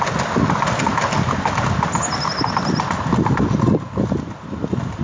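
Wheels of a 7¼-inch gauge miniature railway passenger train clicking rapidly over the rail joints as the loaded wagons pass, quieter after the last wagon goes by about three and a half seconds in. A bird calls briefly in the middle.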